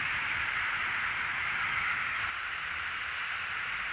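Rain falling, a steady hiss.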